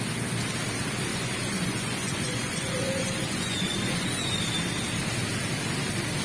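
Heavy tropical rain falling steadily on the road and pavement, an even, unbroken hiss.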